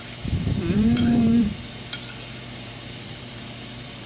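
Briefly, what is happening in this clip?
A metal spoon clinks against a ceramic plate as food is scooped.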